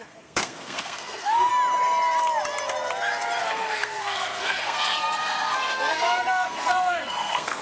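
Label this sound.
starting pistol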